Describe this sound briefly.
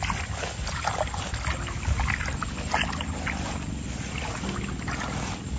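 Hands and legs sloshing and splashing in the shallow, muddy water of a rice-paddy ditch: repeated irregular small splashes as the water is stirred and scooped.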